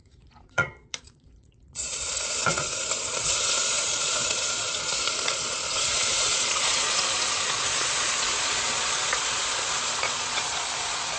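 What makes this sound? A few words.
frying food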